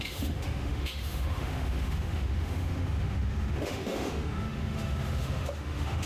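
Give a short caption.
Busy street-food stall ambience: a steady low rumble under scattered clicks and clatter of kitchen utensils and dishes.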